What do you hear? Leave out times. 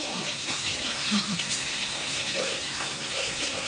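Pastry brush spreading oil over dimpled bread dough, a soft wet swishing that swells and fades with the strokes. Scattered small clicks come as the brush is dipped into and tapped against a small steel cup.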